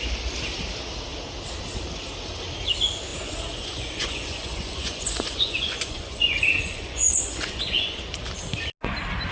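Forest ambience with scattered short bird chirps, a few each second at times, over a steady low rumble. The sound cuts out for an instant a little past halfway.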